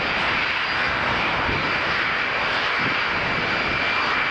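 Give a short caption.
Lockheed TriStar's Rolls-Royce RB211 turbofans at taxi power: a loud, steady high whine over the rushing noise of the engines, unbroken throughout.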